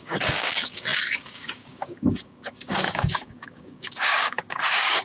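Clear plastic shrink-wrap being torn and crinkled off a cardboard trading-card box, in several short rustling bursts with quiet pauses between.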